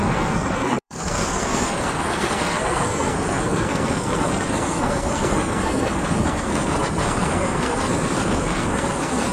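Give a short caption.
Steady wind buffeting the microphone over the running noise of a passenger train moving along the track, heard from an open carriage window.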